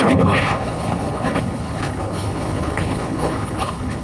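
A person climbing into a rusty metal ride car: a short loud noise right at the start, then faint shuffling and handling noise with a small click about three seconds in.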